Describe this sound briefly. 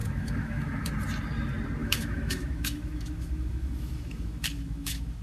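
Garbage truck going by.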